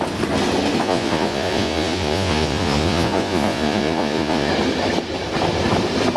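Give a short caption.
Passenger coaches of a diesel-hauled train passing close by, wheels clattering over rail joints.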